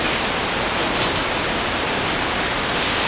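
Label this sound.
animal handling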